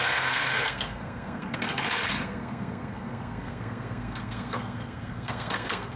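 Cordless impact driver with a socket loosening a gate hinge bolt, running in two short bursts: about a second at the start, then about half a second. A few sharp metal clinks from the steel gate frame come near the end.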